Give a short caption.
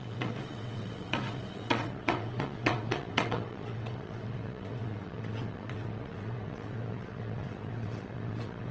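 Metal spatulas tapping and scraping on the steel freezing plate of a rolled ice cream griddle as blackberry ice cream is spread and scored into strips.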